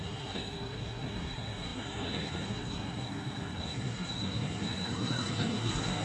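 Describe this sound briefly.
Dassault Falcon 2000's twin turbofan engines spooling up to takeoff power.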